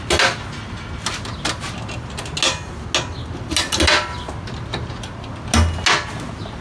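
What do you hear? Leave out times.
Stainless steel lid being set and worked into place on a stainless steel still pot: about a dozen irregular sharp metal clicks and clanks, a few of them ringing briefly.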